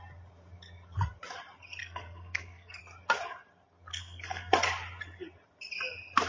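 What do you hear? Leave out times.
Badminton rackets striking a shuttlecock in a rally.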